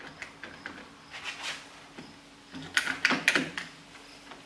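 One-handed bar clamp being fitted to a table edge and squeezed tight: scattered clicks and knocks of handling, with a quick run of sharp clicks about three seconds in.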